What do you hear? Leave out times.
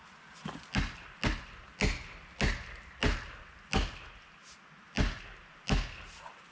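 A felling wedge driven into the cut of an ash tree with an axe.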